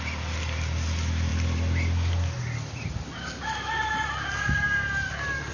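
A rooster crows once, a single long call of about two seconds beginning a little under three and a half seconds in. Before it, a low steady engine hum runs and stops about two seconds in.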